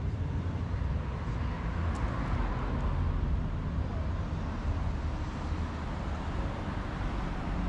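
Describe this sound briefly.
Steady city street noise from road traffic, with a constant low rumble of wind on the microphone.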